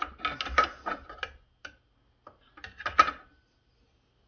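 Metal clinks and knocks as the bottom handle is fitted onto a McCulloch Super Pro 70 chainsaw body: a quick run of clatter in the first second and a half, then another short run of clicks about three seconds in.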